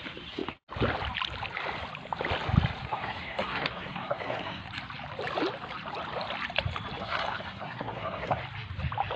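Shallow, muddy stream water sloshing and splashing around feet wading through it, a continuous patter of small splashes and trickles. The sound drops out briefly about half a second in.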